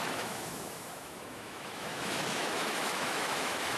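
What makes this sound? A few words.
ocean waves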